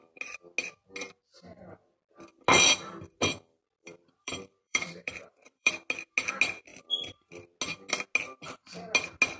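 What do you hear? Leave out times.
Metal spoon clinking and scraping against a plate while stirring salt into oil.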